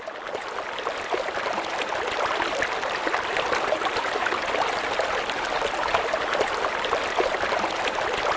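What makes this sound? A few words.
running water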